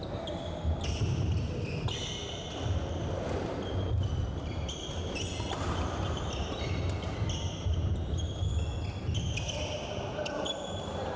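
Badminton doubles rally on a wooden court. Rackets strike the shuttlecock, shoes squeak in short high chirps and feet thud as the players lunge and recover, all in an echoing hall.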